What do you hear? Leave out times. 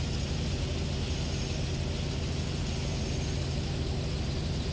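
Helicopter engine and rotor noise heard from inside the cabin: a loud, steady drone with a strong low hum.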